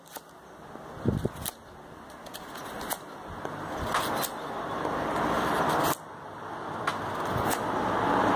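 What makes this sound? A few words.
knife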